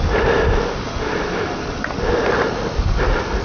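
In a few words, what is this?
skiing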